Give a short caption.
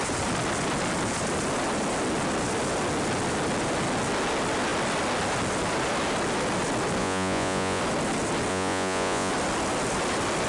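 Waterfall pouring off a spillway close to the microphone: a loud, steady rush of falling water that never lets up.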